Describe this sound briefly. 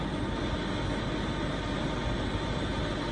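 Solventless laminator running steadily while laminating aluminium foil: an even, constant mechanical hum and rush from its rollers and drives, with a few faint steady whining tones above it.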